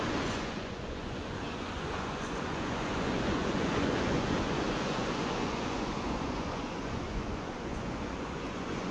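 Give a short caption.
Ocean surf breaking and washing up a sandy beach.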